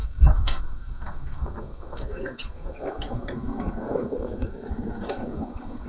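A scatter of faint, light clicks at irregular intervals, over a dozen in a few seconds.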